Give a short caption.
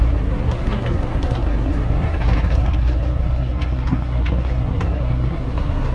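Dongfeng logging truck's diesel engine running under load as the truck, heavily loaded with acacia logs, crawls over a rough rocky track, heard close up. The engine note shifts in pitch a few times.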